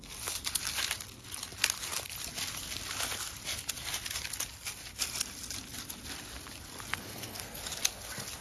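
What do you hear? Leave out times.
Dry fallen leaves and bamboo grass crackling and rustling underfoot.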